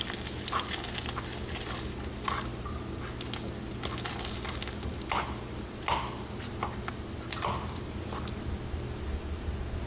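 Sugar syrup for tanghulu bubbling in a frying pan while a spoon scrapes and clinks against the pan and a skewer of grapes, with small scattered clicks and three sharper clinks in the middle.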